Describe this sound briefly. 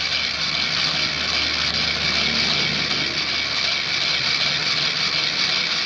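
Small blower running steadily, forcing air through a pipe into a charcoal fire: an even whirring hiss over a faint low hum.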